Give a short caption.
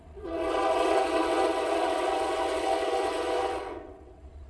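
Locomotive multi-chime air horn sounding a long blast, a short blast and another long blast, over the steady low rumble of a train running on the rails.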